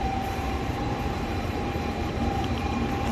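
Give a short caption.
Shinkansen bullet trains at a station platform: a steady rumble and hum.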